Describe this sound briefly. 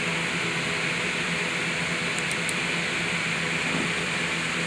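Steady fan-like hum under a constant even hiss, with no change in level.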